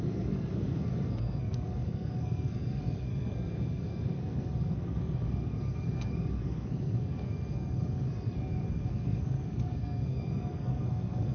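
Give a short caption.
Jet airliner cabin noise from a window seat over the wing: a steady low rush of the engines and airflow as the plane descends.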